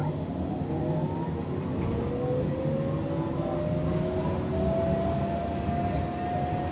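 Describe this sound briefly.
City bus heard from inside, running along the road.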